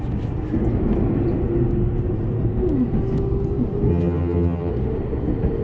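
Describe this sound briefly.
Tokyu 5050 series electric train running, heard from inside the car: a steady low rumble of wheels on rail, with the traction motor whine rising steadily in pitch as the train gathers speed.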